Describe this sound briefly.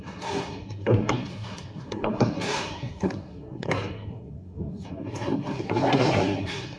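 Steel reinforcing bar being handled and bent by hand into a ring, with irregular clanks, knocks and scraping of the metal.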